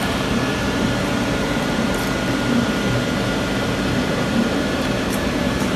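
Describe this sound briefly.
Steady whir of a laser engraver's fans while it runs, an even hiss over a low hum.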